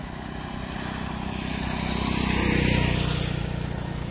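A motor vehicle passing by on the road, its engine and tyre noise growing louder to a peak about three seconds in, then fading as it moves away.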